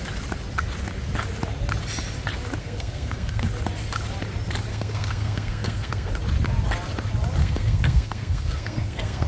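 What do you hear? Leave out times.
Flip-flops slapping with each step as a person walks at a steady pace on a concrete path, over a steady low rumble.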